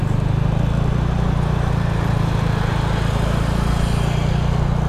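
Motorbike engine running steadily while riding, with road and wind noise.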